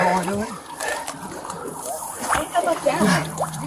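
Water sloshing and splashing around a person wading beside a half-submerged car, under faint, urgent voices. One sharp knock about two and a half seconds in, and a low steady hum near the end.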